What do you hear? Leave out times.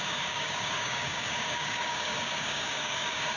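Sawmill vertical band saw running steadily through white meranti timber, a continuous mechanical rush with steady high tones. Its hiss changes a few times as the feed and load shift.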